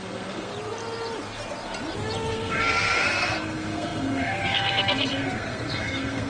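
A herd of goats bleating, many short calls overlapping, fading in, with louder, higher, quavering bleats in the middle.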